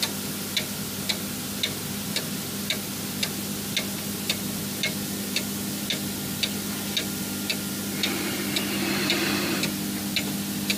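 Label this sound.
cuckoo clock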